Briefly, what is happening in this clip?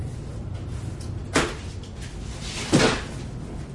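Cardboard grill packaging being cut open with a knife and pulled apart.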